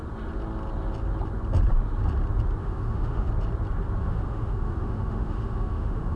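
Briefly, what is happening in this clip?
In-cabin road and engine noise of a 2010 Nissan Versa hatchback driving at highway speed: steady tyre rumble with the engine's drone underneath. Two short knocks cut through it.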